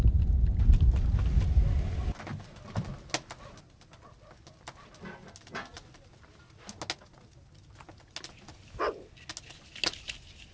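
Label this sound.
firewood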